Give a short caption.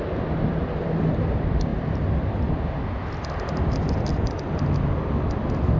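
Steady rumble of road traffic on the bridge overhead.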